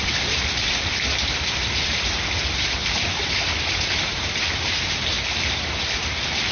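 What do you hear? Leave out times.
Steady rain falling on garden plants, an even hiss made of many tiny drop patters.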